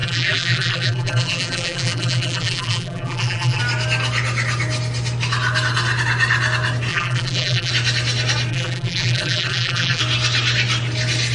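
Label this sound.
toothbrush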